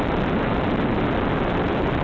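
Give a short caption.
Steady, loud rushing noise of wind on the onboard microphone of a Nano Goblin FPV flying wing in fast, windy flight.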